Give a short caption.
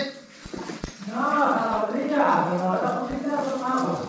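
Indistinct talk from several people, quieter than the nearby speech, in two stretches, with a few faint knocks between.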